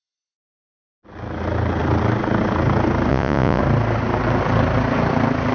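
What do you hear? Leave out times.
Helicopter with a water bucket slung beneath it, rotor running steadily and loudly with a fast low beat.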